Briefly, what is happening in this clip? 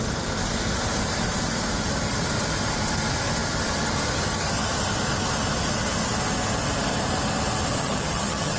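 Gleaner S96 combine harvesting, its six-cylinder 8.4-litre twin-turbo diesel and threshing machinery making a steady heavy drone with a high whine.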